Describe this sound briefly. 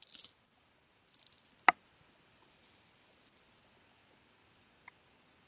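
Stylus nib scratching in short strokes across a Wacom pen display's surface.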